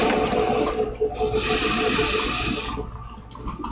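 A rushing hiss that swells about a second in, holds for roughly a second and a half, then fades.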